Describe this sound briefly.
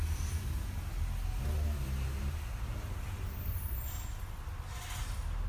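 Bus engine running, a steady low drone heard inside the bus's cabin.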